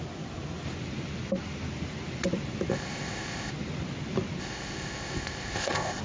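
About six short, sharp knocks of leeks and a chef's knife on a wooden chopping board, over a faint steady outdoor hiss. Near the end the knife chops through a leek onto the board, the loudest knock.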